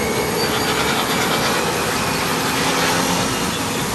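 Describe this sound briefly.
Steady drone of a large engine running, with a constant low hum.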